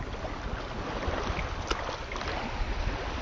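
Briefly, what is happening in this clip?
Shallow seawater sloshing and swishing around wading legs.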